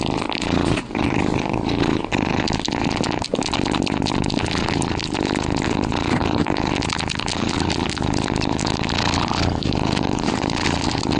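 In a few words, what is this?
cat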